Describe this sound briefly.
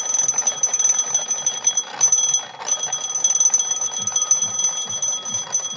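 Twin-bell mechanical alarm clock ringing: its hammer rattles rapidly between the two bells in a continuous metallic ring.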